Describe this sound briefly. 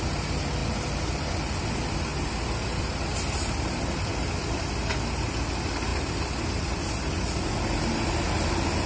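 Rear-engined coach's diesel engine idling steadily.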